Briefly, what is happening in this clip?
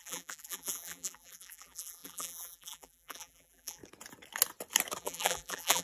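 Alaskan Malamute crunching hard dry dog treats, chewing in several spells of rapid crunches with short pauses between mouthfuls.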